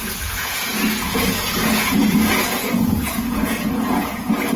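Boiled mutton bone-marrow stock poured in a steady stream from one cooking pot into another pot of masala, splashing as it lands.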